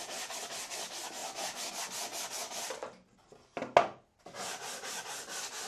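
Sandpaper on a wooden sanding block rubbed back and forth along the edge of a wooden cabinet door, in quick even strokes of about five a second, smoothing away saw marks. The strokes stop for about a second, a single sharp knock comes about four seconds in, and the sanding resumes.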